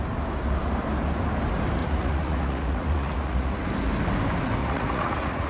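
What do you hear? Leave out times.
Steady city street traffic heard from above.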